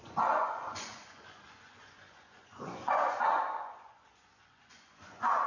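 American bully dogs barking: short barks coming in pairs, with a pause of about two and a half seconds between pairs.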